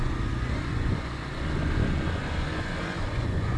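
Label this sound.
motorcycle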